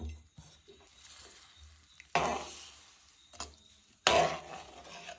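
A spoon stirring sambar in a kadhai, with two louder scrapes of the spoon against the pan about two seconds apart.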